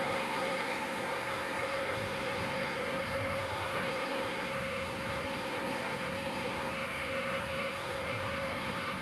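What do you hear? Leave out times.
Vacuum cleaner running steadily: a constant motor whine at one pitch over a rushing of air.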